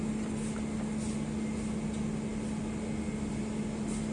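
Steady machine hum with one low, unchanging tone over an even hiss.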